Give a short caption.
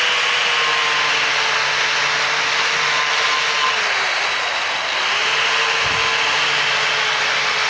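Electric angle grinder spinning a CD in place of a cutting disc, cutting into a banana.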